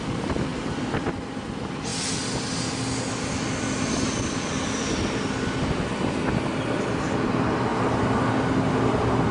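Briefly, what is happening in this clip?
Steady machinery drone of an airport apron around a parked jet airliner.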